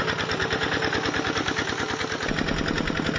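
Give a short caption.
Kubota two-wheel walking tractor's single-cylinder diesel engine running under load, chugging at a fast, even beat while pulling a plough through wet soil.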